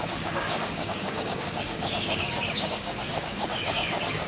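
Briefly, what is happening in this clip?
Graphite pencil rubbing and scratching on lined notebook paper in many short, quick shading strokes.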